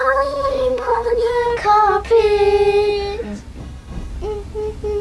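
A boy singing without words, holding long drawn-out notes in the middle, then several short notes near the end.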